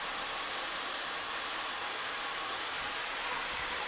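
Corded handheld electric power tool running steadily at a constant speed, a loud even whirr with a faint high whine.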